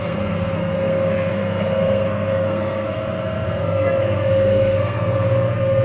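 Electric wood-press (ghani) oil machine running steadily while crushing mustard seed: a constant motor hum with a steady mid-pitched whine.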